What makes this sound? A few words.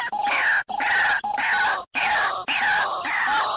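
waterhen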